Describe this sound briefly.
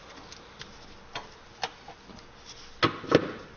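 Socket wrench on a long extension clicking and clinking against metal in irregular bursts as the transmission's mounting bolts are undone from under the car.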